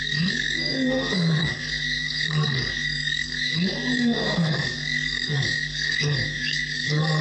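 Male lion roaring: a series of short, deep calls, each rising and falling in pitch, about one a second. A steady high-pitched night chorus runs behind it.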